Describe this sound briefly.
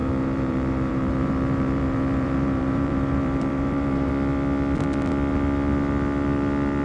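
2022 Honda Grom's single-cylinder engine with a Yoshimura RS9T full exhaust, held at full throttle on a top-speed run, its pitch slowly climbing as speed builds.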